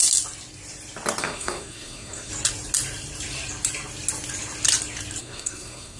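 Scattered clicks and light taps of a disassembled Samsung Galaxy A8 (2018) and its parts being handled: plastic frame, circuit board and tweezers knocking against each other and the bench. The loudest is a sharp double click about half a second in, followed by half a dozen smaller ones.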